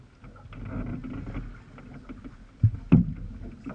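Small waves lapping and slapping against a sea kayak's hull, with two sharp, loud splashes about three seconds in.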